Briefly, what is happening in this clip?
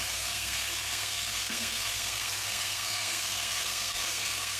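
Seasoned chunks of meat searing in fat in an enamelled pot, a steady sizzle, stirred with a wooden spatula that scrapes and knocks lightly against the pot.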